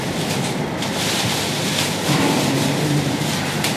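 Crinkling of blue plastic oversleeves being pulled on over the arms, in short rustles, over a steady droning background noise.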